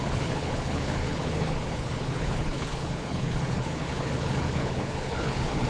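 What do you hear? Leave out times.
Interior ride noise of a New Flyer Xcelsior XD40 diesel bus under way: the rear-mounted Cummins ISL9 engine droning low under a steady rush of road and air noise.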